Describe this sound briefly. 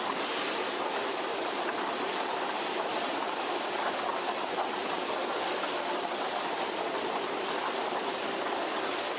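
Two-roller wood debarker running with a load of logs, the rollers churning the stems against each other and the steel trough as the bark is stripped off. A loud, steady, dense noise of wood knocking and scraping, unbroken throughout.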